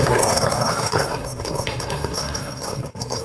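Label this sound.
kitten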